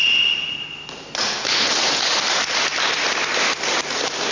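A single whistle blast of about a second, a steady high note that slides up slightly as it starts. It is followed, after a brief lull, by a dense rapid patter of taps.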